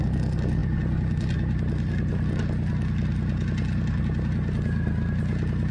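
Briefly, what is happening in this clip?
Motorcycle engine running steadily at low speed, picked up by the rider's on-bike microphone while rolling slowly in traffic.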